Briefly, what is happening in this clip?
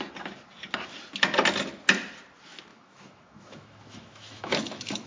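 Pliers working a car radiator's drain petcock open, with scattered clicks, scrapes and knocks.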